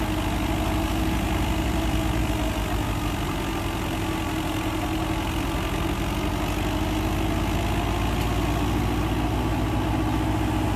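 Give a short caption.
NH Dabung 85 hp diesel tractor engine running steadily, driving a wheat thresher through its PTO, the engine and thresher heard together as one loud, continuous drone.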